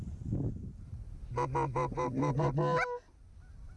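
Goose call blown in a fast run of about eight clucks over a second and a half, ending with a short higher note, calling to Canada geese that are coming in.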